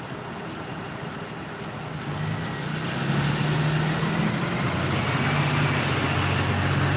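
School bus engine running as the bus pulls away, growing louder about two seconds in and then holding a steady low drone.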